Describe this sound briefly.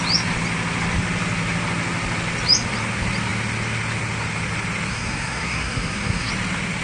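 Isuzu Deca FXZ360 heavy truck's diesel engine running at low speed as the truck and its dump trailer roll slowly past, a steady low hum with a steady hiss over it.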